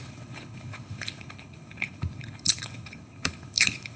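A person chewing pizza close to the microphone: faint, irregular mouth clicks and crunches, a few of them louder near the end.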